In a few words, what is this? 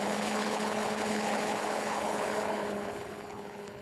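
drone motor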